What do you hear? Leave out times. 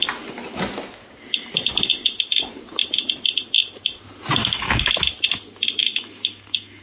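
Handheld radiation dosimeter chirping with quick, irregular clicks, each one a detected particle, that come in dense runs. Footsteps crunch over rubble and debris in between.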